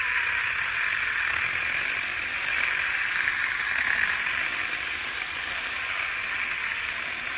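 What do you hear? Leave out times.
Small 20-volt cordless mini chainsaw running, its chain cutting through pine branches.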